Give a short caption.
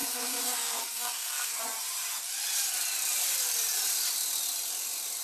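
Angle grinder cutting into the folded seam along the bottom edge of a sheet-steel truck door's outer skin, a harsh, high-pitched grind of disc on metal.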